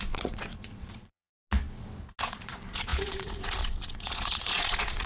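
Plastic and foil trading-card pack wrappers crinkling and tearing as packs are opened by hand, with irregular crackles. The sound cuts out completely for a moment about a second in.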